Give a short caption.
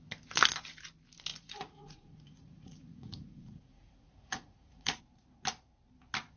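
Clear slime being worked by hand.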